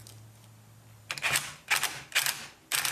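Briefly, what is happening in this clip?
Clicks and clatter of a socket and wrench being fitted to a bolt.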